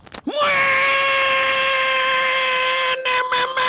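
A man yelling a long drawn-out "Moi!" held on one high pitch for about three and a half seconds, sinking slightly and fading at the end, with a few short clicks under it near the end.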